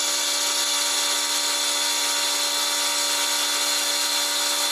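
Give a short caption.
Milling machine running a high-speed steel end mill dry through a mild steel block, a steady whine made of several tones.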